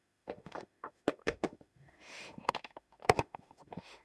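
Handling noise: a quick, irregular run of sharp clicks and knocks, with a short rustling scrape in the middle and another near the end, as LEGO pieces are moved about by hand.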